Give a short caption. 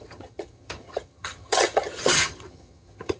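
Irregular sharp plastic clicks and knocks from the Dell 1650 projector's black plastic housing as cover panels are pressed and snapped back into place by hand.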